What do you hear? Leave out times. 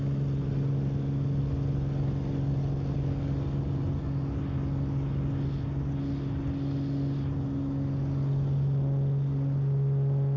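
Single-engine bush plane's propeller engine at takeoff power, heard from inside the cabin through the takeoff roll and climb-out: a loud, steady drone with a strong low propeller hum.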